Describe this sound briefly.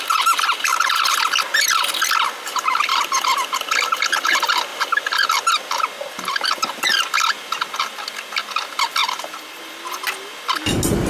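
Fast-forwarded audio: conversation and handling noise sped up into high, squeaky chipmunk-like chatter.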